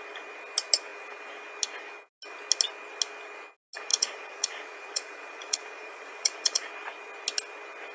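Computer mouse clicking: about twenty sharp clicks at irregular spacing, several in quick pairs like double clicks. A faint steady microphone hiss with a low hum lies under them and drops out twice.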